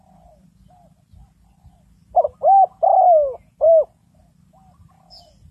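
Spotted dove calling: four loud cooing notes in a quick run lasting about two seconds, the third the longest and falling in pitch at its end. Fainter short coos sound before and after.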